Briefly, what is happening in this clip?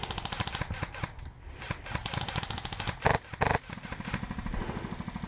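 HPA-powered airsoft RPK, a CYMA RPK with a Wolverine Inferno Gen 2 engine, firing long full-auto bursts.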